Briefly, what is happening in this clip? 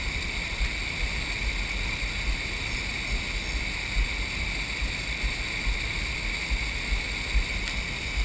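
Steady hiss of the small waterfall running down the rock slab.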